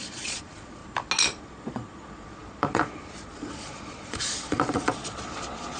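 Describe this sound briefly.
Aluminium side plates and small metal parts of an Ambassadeur 5500C baitcasting reel being rubbed clean with a tissue, with scattered metallic clinks and taps as parts are handled and set down.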